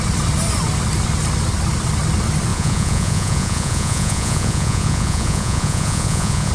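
A steady low rumble with a hiss above it, even in level throughout, with no distinct calls or knocks.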